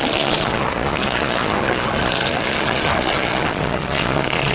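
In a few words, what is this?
vehicle horn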